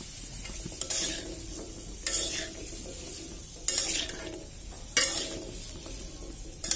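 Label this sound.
stirring frying food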